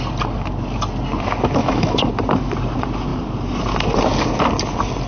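Soft scattered clicks and rustles over a faint steady hum, a handful about two seconds in and a few more near the end.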